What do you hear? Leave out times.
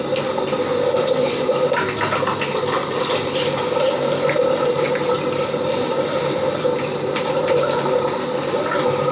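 Three-bladed cartridge razor scraping in short strokes through long stubble on a gel-lathered scalp, over a steady background hiss.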